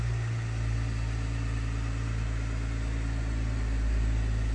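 Jeep Wrangler's 3.6-liter Pentastar V6 idling steadily and smoothly, heard close over the open engine bay.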